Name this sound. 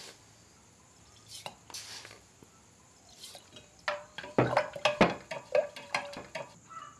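stirring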